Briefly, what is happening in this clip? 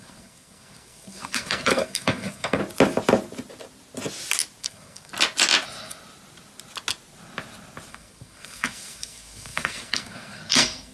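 Irregular small clicks, taps and scrapes of plastic and glass as an iPhone 6s is handled and pried at with a plastic opening tool.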